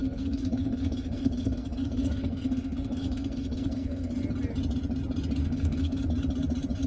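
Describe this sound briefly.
Motorboat engine running steadily at low speed.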